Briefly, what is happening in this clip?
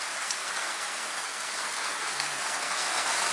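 Steady rain falling.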